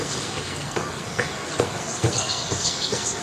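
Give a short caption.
Small birds chirping, many short high calls scattered through, over steady outdoor background noise with a few light knocks.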